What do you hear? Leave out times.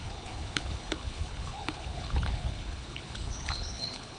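Metal spoon stirring marinated meat in a plastic tub, with scattered small clicks and wet scrapes as it knocks the sides, over a low, uneven rumble.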